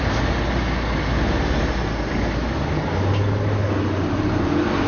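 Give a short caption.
Street traffic with a heavy vehicle's engine running close by, a steady rumble and road noise.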